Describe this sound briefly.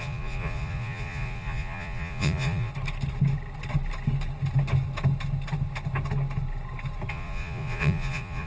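Small fishing boat at sea with a steady low hum, broken by scattered sharp knocks and thumps as handlines are worked and fish are brought aboard.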